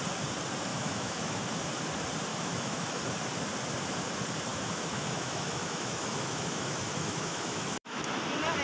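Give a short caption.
Shallow, fast-flowing stream rushing steadily around the feet, a continuous even wash of water.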